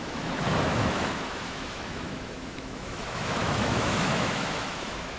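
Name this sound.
waves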